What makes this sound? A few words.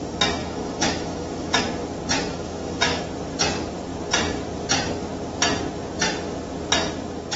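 wall clock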